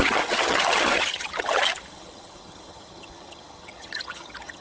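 A hooked fish thrashing at the surface of the water, loud splashing for about two seconds, then a few faint small splashes as it is played close in.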